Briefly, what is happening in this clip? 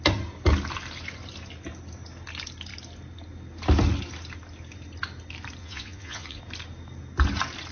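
Sauced penne pasta being scooped with a silicone spatula and dropped into a ceramic serving bowl: soft wet plops and light clicks, with a few louder dull thuds as spoonfuls land.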